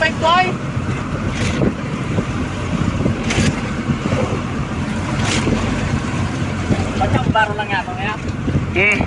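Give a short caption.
Motor fishing boat's engine running steadily, with wind buffeting the microphone. Men's voices call out over it, and there are a few sharp knocks on deck.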